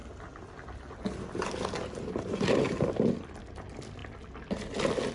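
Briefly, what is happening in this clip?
Chunks of cut carrot, potato, onion and scallion dropping by the handful from a plastic bowl into a pot of simmering curry broth, splashing and plopping in several bouts.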